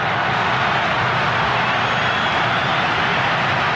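Steady stadium crowd noise: the many voices of a large football crowd blending into an even din.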